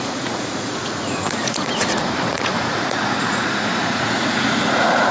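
Steady outdoor background noise, with a few short, sharp clicks about one and a half to three seconds in and a slight swell in the noise near the end.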